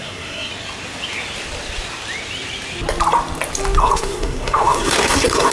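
A trayful of plums tipped into a stone trough of water, landing in one loud rushing splash about five seconds in, with scattered clicks of fruit around it. Birds chirp faintly before this, and short clucking calls from chickens come in from about three seconds.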